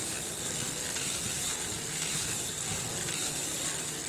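1904 hand-cranked circular sock knitting machine being cranked, giving a steady mechanical clatter.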